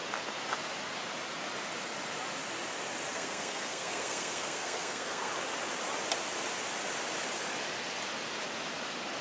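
Steady rush of a waterfall pouring down an ice-covered gorge, with one short sharp click about six seconds in.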